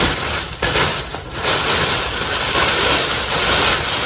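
Large clear plastic bag rustling and crinkling as it is pulled up and off an engine block on a stand, with a few sharper crackles.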